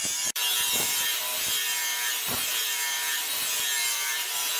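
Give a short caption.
Electric angle grinder with an abrasive sanding disc grinding a steel knife blade: a continuous motor whine over a harsh rasp, its pitch wavering as the disc bites. The tone changes abruptly a few times.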